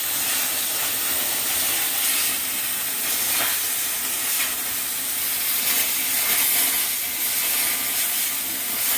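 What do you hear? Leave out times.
Steady machine hum with fixed tones.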